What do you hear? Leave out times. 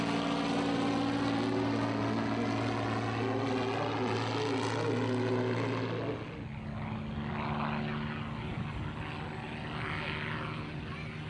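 Percival EP.9's geared Lycoming six-cylinder piston engine and propeller droning steadily in a low fly-past.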